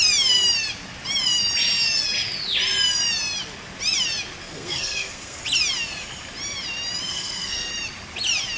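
Otter yelling: a run of high-pitched squealing calls, most of them falling in pitch, with one longer arched call about two seconds in. The calls are insistent, perhaps begging for food at feeding time.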